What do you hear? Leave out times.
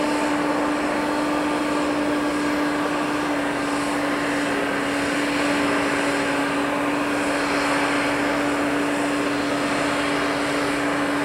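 Heavy construction machinery engine running steadily: a constant droning hum over a rumble of site noise.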